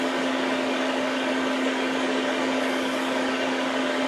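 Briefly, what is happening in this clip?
Steady hum of a small motor or fan: one constant low tone under an even hiss.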